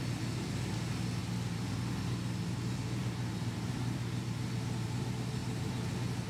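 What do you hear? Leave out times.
Turbocharged Diamond T rat-rod truck's engine idling steadily, one deep even note with no revving.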